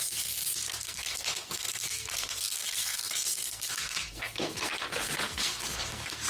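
Clear plastic shrink-wrap being torn and peeled off a product box, crinkling and crackling with many small snaps.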